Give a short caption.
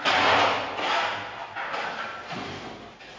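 Steel trowel scraping across a wall coated with burnt-cement effect, in several swishing strokes.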